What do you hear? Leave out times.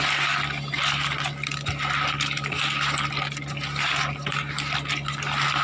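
Hands mixing raw fish pieces with coarse salt in a plastic basin, salting them for kasam.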